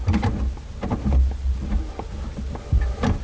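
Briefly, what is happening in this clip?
Scattered small clicks and ticks as the nut of a flexible faucet supply line is threaded by hand onto a shut-off valve, with low handling rumble.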